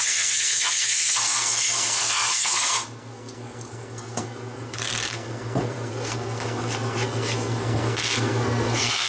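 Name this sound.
air blow gun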